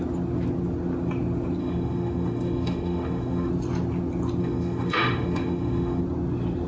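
Fingers dipping and working a piece of smoked sausage in a glass bowl of thin seafood-boil sauce: faint wet squishing and small drips and clicks. About five seconds in comes one sharp knock against the bowl, over a steady low hum.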